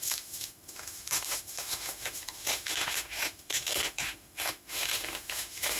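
Paper wrapping crinkling and tearing as a small gift is unwrapped by hand, in irregular crackling rustles.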